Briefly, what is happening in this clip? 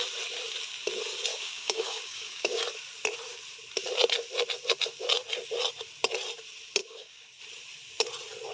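Metal spatula stirring and scraping egg, potato and tomato around a metal kadai, giving many quick, irregular scrapes and clicks over a steady sizzle of frying. The eggs are being scrambled into the fry.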